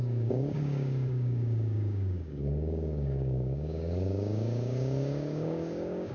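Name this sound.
car exhaust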